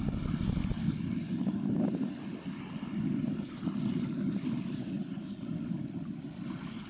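Wind buffeting the microphone: an uneven, gusty low rumble.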